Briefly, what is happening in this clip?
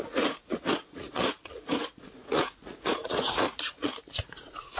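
Chunks of powder-coated ice being bitten and crunched between the teeth.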